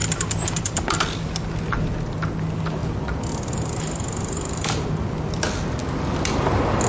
Bicycle Riding Circles, Gravel Stops
Riding a bicycle on a street, Colonia del Valle, México City
Joaco CSP
tierra, stoping, Riding, gravel, Bicycle, bicicleta, Circles, rattle, freno